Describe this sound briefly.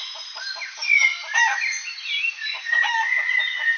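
Domestic hens clucking and calling throughout, with a rooster crowing among them and many short chirps overlapping.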